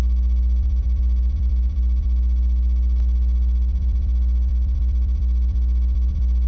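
A loud, steady, low electrical hum with a ladder of evenly spaced overtones, and a single faint click about three seconds in.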